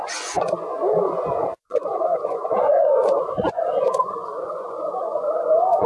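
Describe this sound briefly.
Underwater sound in a swimming pool, picked up by a submerged camera microphone.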